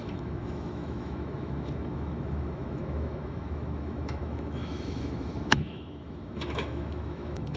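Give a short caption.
A steady low machine hum runs throughout, with a few sharp metallic clicks and short hisses as new valve cores are fitted into an AC system's service ports.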